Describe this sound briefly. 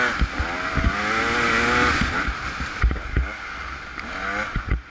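Off-road motorcycle engine revving up and falling back again and again as it is ridden hard along a rough trail, with rising pitch sweeps on each burst of throttle. Steady wind rush and frequent short knocks and clatters from the bumpy ground run underneath.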